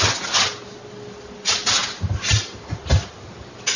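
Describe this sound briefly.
Cookie dough balls being rolled in coarse red sugar sprinkles in a bowl and set down on parchment paper: a series of short gritty rustles with soft taps, separated by quiet gaps.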